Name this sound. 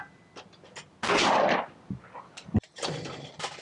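shotgun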